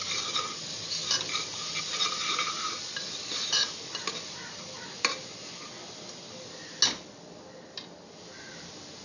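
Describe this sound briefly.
Metal ladle stirring and scraping spiced onion-tomato masala in a pressure cooker pot over the heat, with a light sizzle underneath. Several sharp clinks of the ladle against the pot.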